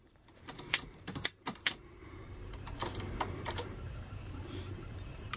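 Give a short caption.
Light clicks and clinks of brass cartridge cases being handled on a reloading press shell plate and bench, in irregular clusters.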